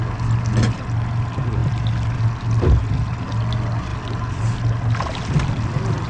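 Fishing boat's engine idling with a steady low hum, with water sloshing against the hull and a few short splashes.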